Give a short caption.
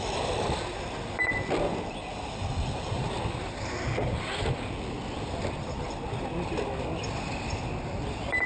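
Outdoor hiss and wind at an RC off-road track, broken by several short, sharp high beeps and clicks.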